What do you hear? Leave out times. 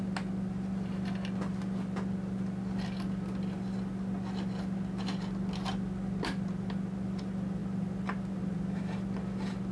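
Scattered sharp clicks and taps from hands handling the opened laptop's plastic and metal parts during reassembly.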